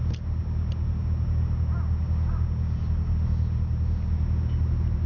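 Steady low droning hum, with two sharp clicks near the start and a few faint short bird calls about one and a half seconds in.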